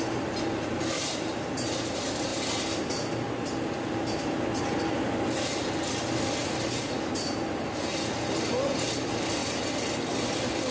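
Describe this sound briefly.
Manual chain hoist lowering a heavy 50 hp electric motor.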